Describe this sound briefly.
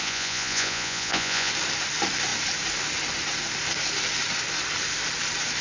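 Apple pie filling (chopped apples in butter, brown sugar and water) sizzling steadily in a stainless steel frying pan as it is stirred with a wooden spoon, with a few light knocks of the spoon against the pan.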